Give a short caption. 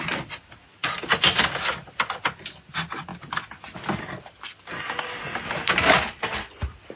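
Scattered clicks and knocks with rustling in between as a DVD is handled and loaded into the open disc tray of a Blu-ray player.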